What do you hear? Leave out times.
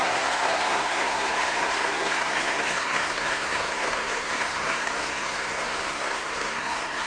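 Theatre audience applauding.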